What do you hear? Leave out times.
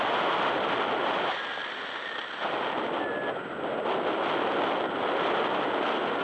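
Steady rushing wind noise on the microphone, with no pitch or rhythm.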